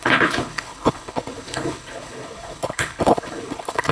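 K'nex plastic rods and connectors clicking and rattling as they are handled and snapped together, with a few short sharp clicks, the loudest near the end.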